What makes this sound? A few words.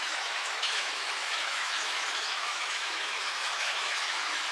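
water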